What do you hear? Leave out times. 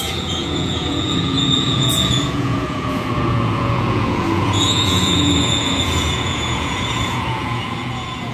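Sydney Trains Waratah double-deck electric train running through the station.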